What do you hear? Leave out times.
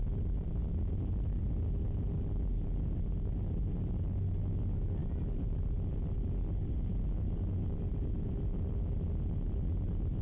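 Cabin noise of an Airbus A319-100 moving on the ground after landing: a steady, loud low rumble from the jet engines and the rolling airframe, with a steady hum over it.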